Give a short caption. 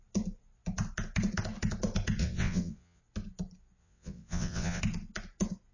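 Typing on a computer keyboard, in quick runs of keystrokes broken by short pauses.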